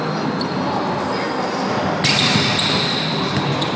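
Basketball dribbled on a hardwood gym floor, with sneakers squeaking. The loudest moment is a sharp bounce and squeal a little over two seconds in, followed by a couple of quicker hits.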